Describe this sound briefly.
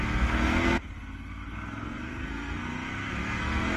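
Ducati 916's V-twin engine under way, the revs climbing and falling sharply at each of three upshifts.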